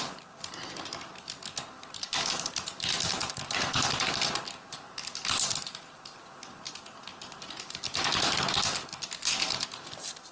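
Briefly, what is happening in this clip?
Mosaic basketball trading cards being handled: irregular bursts of cards sliding and scraping against each other as they are gathered and stacked.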